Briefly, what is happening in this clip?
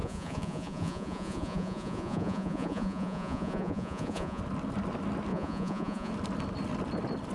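Bicycle rattling and clattering over a bumpy dirt trail, picked up by an action camera mounted on the bike: a steady run of knocks with tyre noise underneath.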